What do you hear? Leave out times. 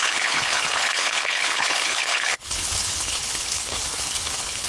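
Food frying in hot oil in a wok, a dense crackling sizzle with many small pops.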